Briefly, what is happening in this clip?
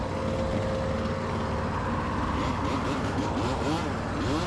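Chainsaw running and revving up and down several times.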